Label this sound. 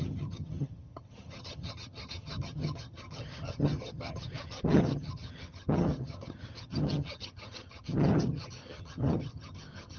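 hoof rasp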